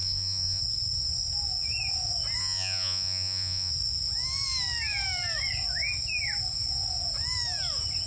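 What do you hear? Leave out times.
Outdoor ambience: a steady high insect drone with short chirping calls.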